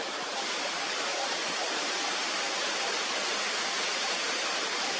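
Steady, even rushing hiss with no distinct sounds in it.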